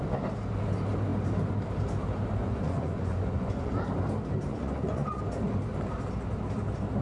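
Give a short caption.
Running noise of an electric multiple-unit passenger train heard from inside the carriage at speed.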